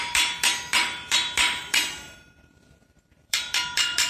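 Red-handled pliers tapping on a motorcycle drum-brake backing plate and its newly fitted brake shoes. The taps are sharp and ringing, about seven of them at roughly three a second, then a pause of over a second and four quicker taps.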